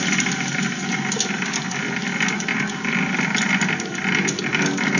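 YZ-210D mini metal lathe (WM210V type) running as its spindle speed is turned down from a few hundred rpm to about 50 rpm. The motor drive grows quieter, and irregular rattling and ticking from the headstock come through plainly at the low speed.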